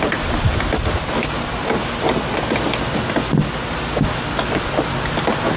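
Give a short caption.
Scattered small clicks and knocks of hand-fitted mounting hardware, a nut and lock washer worked onto a bolt from inside the hull through the speaker opening.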